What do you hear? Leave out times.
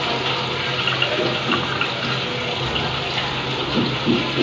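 Running water from a kitchen tap, a steady rush under a low hum.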